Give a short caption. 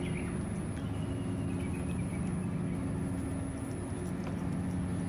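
A steady low mechanical hum, like an engine running, fills the background.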